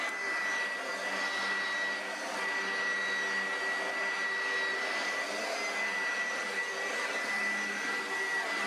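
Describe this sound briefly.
Oreck XL Hotel upright vacuum cleaner running loudly on carpet: a steady rush of air with a strong high whine whose pitch wavers slightly now and then.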